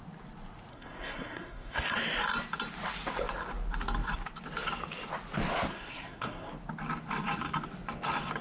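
Small metallic clicks and taps as a brake line and its flare-nut fitting are handled and threaded by hand into a new wheel cylinder on a steel brake backing plate, with one sharper knock a little past halfway.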